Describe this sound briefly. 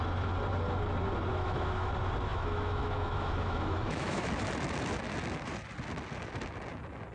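Steady low drone of a car driving on the highway.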